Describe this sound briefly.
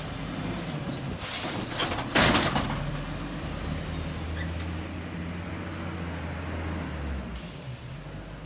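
WhiteGMC WX64 garbage truck with an LNG-converted Cummins L10G engine revving hard as its Amrep rail-arm automated side loader lifts a cart and dumps it into the hopper.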